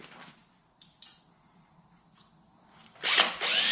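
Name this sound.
drill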